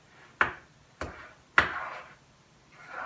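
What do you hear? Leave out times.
Mixing shortcrust pastry dough in a bowl.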